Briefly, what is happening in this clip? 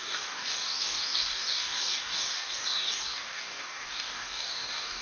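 Steady rushing water of a forest stream and small cascade, with birds calling over it.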